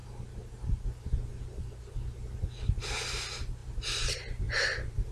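Handling noise while lip liner is applied and the products are picked up: low, irregular thumps and rumble, three short rustles a little past the middle, and a small click near the end.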